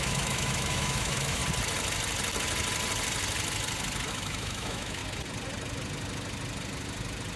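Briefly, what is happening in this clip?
Honda Freed Hybrid (GP3)'s stock 1.5-litre four-cylinder IMA hybrid engine idling steadily, heard up close from the open engine bay.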